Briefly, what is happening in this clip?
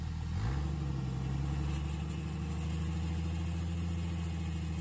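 Jeep Cherokee XJ engine running steadily in gear, spinning the transfer case output shaft, while an angle grinder cuts into the spinning steel shaft.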